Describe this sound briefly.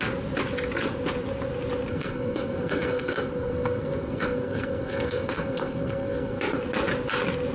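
A deck of tarot cards being shuffled by hand.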